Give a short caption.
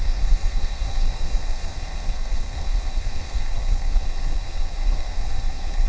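Steady low cabin drone of the Beechcraft G58 Baron's twin six-cylinder piston engines at reduced power, with airflow noise, during the landing.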